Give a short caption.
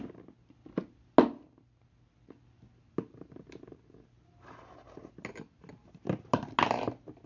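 Plastic toy baby bottles being picked up and set down on a cardboard box.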